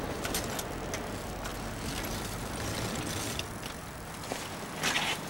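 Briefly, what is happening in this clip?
Street ambience with a steady low traffic rumble.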